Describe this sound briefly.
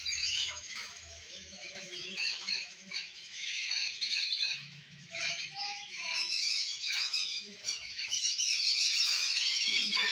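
A dense chorus of many caged birds chirping and twittering without pause.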